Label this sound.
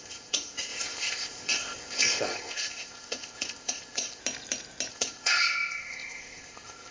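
saucepan stirring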